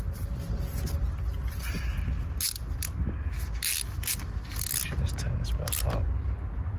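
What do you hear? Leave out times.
Ratchet wrench clicking in short bursts as a socket on an extension turns a coil-pack bolt on a small four-cylinder petrol engine.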